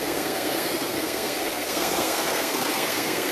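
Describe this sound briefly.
Sea surf breaking and washing over rocks in the shallows.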